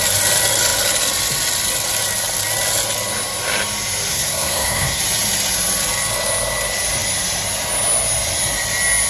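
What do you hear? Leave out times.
Dyson V10 cordless vacuum running steadily with a high whine over a rush of air, its nozzle sucking dirt from a car floor mat.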